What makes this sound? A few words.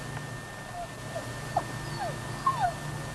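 dog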